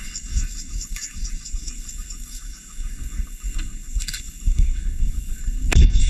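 A bird calling a rapid series of short, high, rising notes, about five a second, that stops about one and a half seconds in. Wind rumbles on the microphone throughout.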